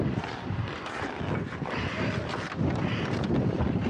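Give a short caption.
Air rushing over the microphone of a player-worn camera while skating, with the scrape of ice skate blades on the ice.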